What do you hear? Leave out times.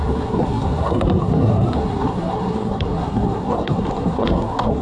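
Flowing river water and wind buffeting the microphone around a drifting boat, a steady rushing noise.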